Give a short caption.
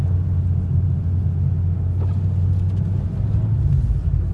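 Steady low rumble inside a moving car's cabin: engine and tyre noise while driving on a snow-covered road.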